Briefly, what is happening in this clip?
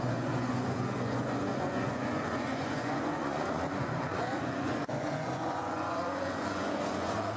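Several unlimited banger-racing cars' engines running and revving hard together on a wet oval track, their pitch rising and falling as they accelerate and pass.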